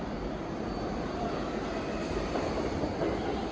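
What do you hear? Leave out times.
New York City subway train moving along the platform: a steady, loud rumble of steel wheels on rail with clacking over rail joints.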